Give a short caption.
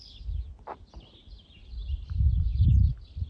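Small birds chirping and singing on and off, in quick high twittering phrases.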